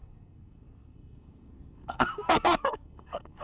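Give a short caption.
Steady low rumble of a motor scooter on the move, engine and wind noise.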